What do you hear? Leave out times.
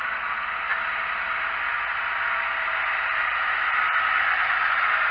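Massey Ferguson 7614 tractor ploughing with a mounted reversible plough, heard as a steady hissing engine noise with a faint whine, growing louder as the tractor approaches.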